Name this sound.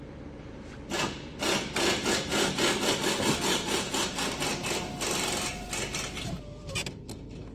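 mechanical knocking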